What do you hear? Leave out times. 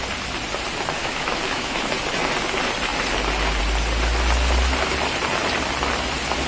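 Very heavy rain pouring down steadily, a dense hiss of drops pattering on surfaces.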